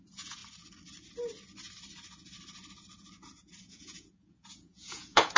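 Adobo seasoning being shaken out of a plastic spice shaker onto raw chicken wings: a rapid, dry rattle lasting about four seconds. A single sharp knock follows near the end.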